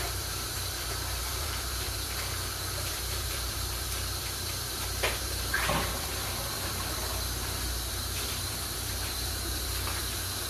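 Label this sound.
water tap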